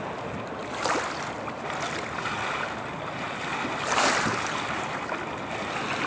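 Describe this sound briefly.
Rhine river water washing against the shore over a steady rush of water, with several louder splashing surges.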